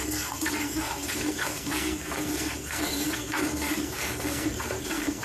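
Cow being milked by hand into a metal pail: streams of milk squirting into the milk already in the pail, about two squirts a second as the hands alternate, over a low steady hum.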